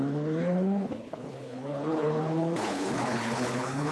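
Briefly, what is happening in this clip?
WRC2 rally cars, a Škoda Fabia R5 first, driven hard through tight corners, engines revving up and down over and over as they brake, change gear and accelerate.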